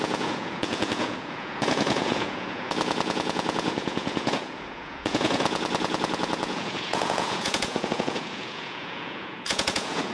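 Belt-fed machine gun firing about eight bursts, each a rapid string of shots, the longest a second or more. Echo trails after each burst, and the firing stops near the end.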